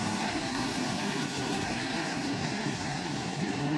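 Racing karts' single-cylinder Briggs & Stratton flathead engines running at speed together, a steady drone with no rise or fall.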